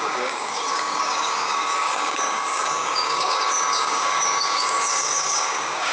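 Songbirds chirping and singing in short repeated phrases over steady outdoor background noise, with a faint steady tone in the middle of the stretch.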